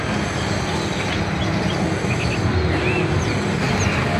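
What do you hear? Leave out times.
Many short chirps from caged songbirds over a steady engine rumble of passing traffic.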